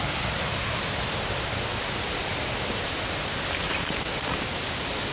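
A steady, even hiss of outdoor background noise, with a few faint clicks and rustles about three and a half to four and a half seconds in.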